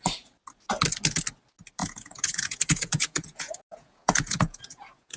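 Typing on a computer keyboard: irregular runs of quick key clicks with short gaps between them.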